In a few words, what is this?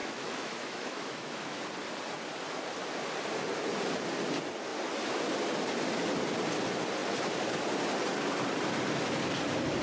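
ocean waves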